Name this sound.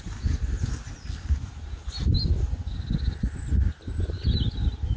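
wind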